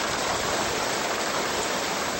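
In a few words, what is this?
water flow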